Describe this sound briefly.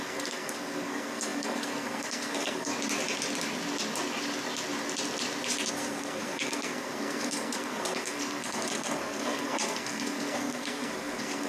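Soft scattered crackling and clicking of sausage meat being pressed from a vertical piston sausage stuffer into a 35 mm natural pork casing, over a steady low hum.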